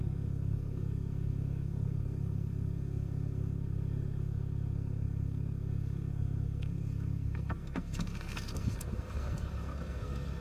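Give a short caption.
Volkswagen Passat 1.9 TDI AVF four-cylinder turbodiesel cold-started at −8.5 °C with its glow plugs not working.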